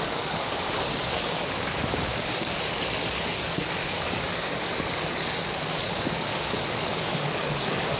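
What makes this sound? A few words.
floodwater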